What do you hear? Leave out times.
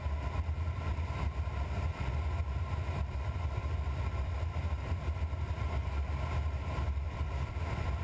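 Steady rush of airflow inside the cockpit of a Hoffmann H-36 Dimona motorglider gliding with its engine off and propeller feathered: a loud, even low rumble with a broad hiss above it.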